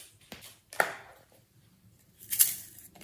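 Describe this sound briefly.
Pineapple-shaped plastic containers being opened and glitter and small beads shaken out of them onto slime in a glass dish: scattered plastic clicks and short rattles.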